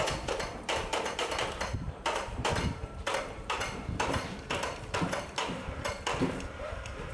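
Rapid, irregular metallic knocks and clanks, several a second, from metal parts of a polyethylene pipe butt fusion welding machine being handled and knocked together. They thin out over the last second or two.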